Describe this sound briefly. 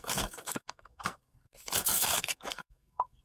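Plastic snack wrappers crinkling and rustling as packets are handled and set into a plastic storage bin, with many sharp crackles and light taps throughout.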